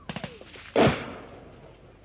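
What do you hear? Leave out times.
Battlefield gunfire.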